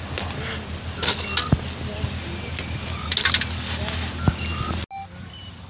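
Cluster bean (guar) pods being picked by hand: scattered sharp snaps and clicks, about a dozen over five seconds, cut off suddenly about four and a half seconds in.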